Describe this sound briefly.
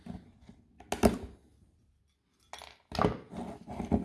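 Irregular sharp metallic snaps and scrapes as a small screwdriver pries welded metal connector strips off the 18650 cells of a DeWalt Flexvolt DCB546 battery pack, about a dozen at uneven intervals.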